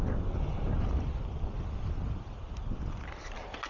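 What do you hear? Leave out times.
Low wind rumble on the microphone while riding a bicycle.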